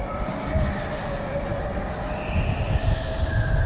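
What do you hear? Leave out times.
Onboard sound of a go-kart lapping an indoor track.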